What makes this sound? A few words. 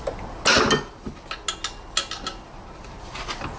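screwdriver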